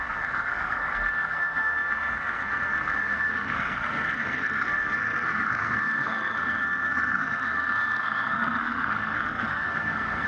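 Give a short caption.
HO-scale model freight train rolling past close by, a steady whir of wheels on rails with a high-pitched whine running through it.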